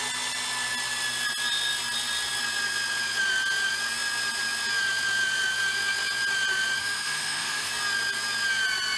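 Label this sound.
band saw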